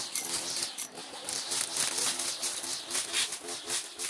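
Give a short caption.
String trimmer running at full speed, its line cutting through long grass and weeds with many sharp crackles as it hits stems.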